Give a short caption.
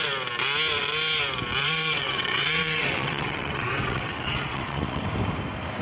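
Losi 5B 1/5-scale gas RC buggy's Scott Finlay 34cc reed-case two-stroke engine being driven hard, revving up and dropping back again and again, its pitch climbing and falling with each burst of throttle.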